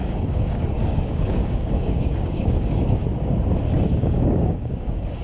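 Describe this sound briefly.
Wind buffeting a GoPro Hero 3+ camera's microphone as it moves downhill on a skier.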